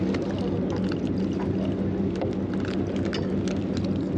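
Steady low hum of the charter boat's engine running, with a few light clicks and taps, one sharper about two and a half seconds in.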